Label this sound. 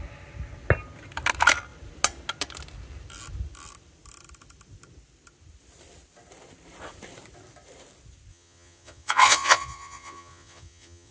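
rifle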